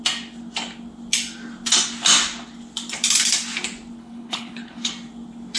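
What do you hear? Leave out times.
Ratcheting torque wrench worked in repeated short strokes, its pawl clicking in quick bursts as bolts are tightened down to torque on an air-cooled VW engine. A faint steady hum runs underneath.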